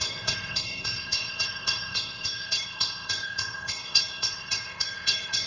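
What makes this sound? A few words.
crossing bell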